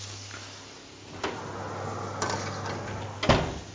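Oven door clicking open, a metal baking tray going in with a light clatter, then the door shutting with a thud near the end, the loudest sound.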